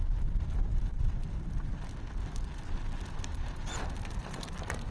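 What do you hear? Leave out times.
Gasoline two-stroke DA 120 engine with tuned pipes on a giant-scale RC plane, its pitch sliding and wavering as the plane flies by and throttles back.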